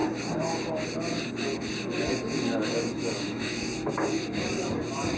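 Repeated scraping and rubbing as the ring grooves of a steam engine's low-pressure piston are scraped clean, with one sharp knock about four seconds in.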